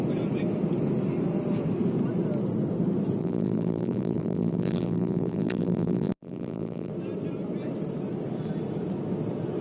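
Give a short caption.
Steady airliner cabin noise in flight: a constant dull rush of engines and airflow.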